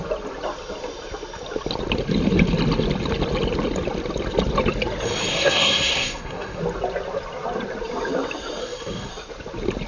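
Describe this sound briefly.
Scuba diver breathing underwater through a regulator.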